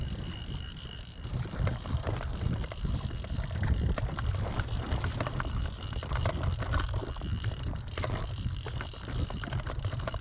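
Fly reel's click-and-pawl drag ratcheting rapidly as a hooked salmon pulls line off it, over a low rumble.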